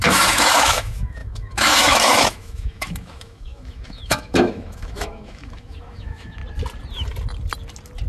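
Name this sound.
shovel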